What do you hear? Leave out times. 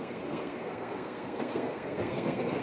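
Freight train of double-deck car-carrier wagons rolling past, a steady rumble and clatter of wheels on the rails.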